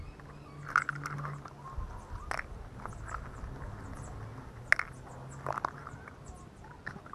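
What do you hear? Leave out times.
A yellow Labrador nosing among plastic cups and crunching treats.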